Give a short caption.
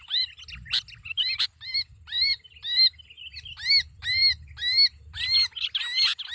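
Sooty-headed bulbul held in the hand, screaming in distress.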